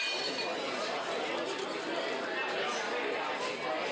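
Restaurant chatter: many diners talking at once at a steady level, with a sharp clink of tableware that rings briefly just after the start.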